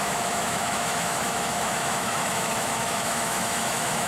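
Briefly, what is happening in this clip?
Sakpattana KM-AMT corn combine harvester running steadily while harvesting, its engine and machinery making a loud, even noise with a steady whine on top.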